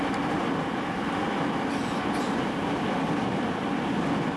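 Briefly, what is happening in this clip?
Running sound inside a JR East E217-series electric multiple unit, recorded in a motor car: a steady rumble of wheels on rail and running gear with a faint steady whine, the train moving at speed throughout.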